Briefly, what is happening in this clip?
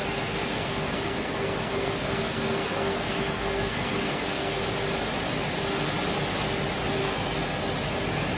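Pellet production line running: the pellet mill and the vibrating screen under it give a steady, loud machinery drone with a constant hum.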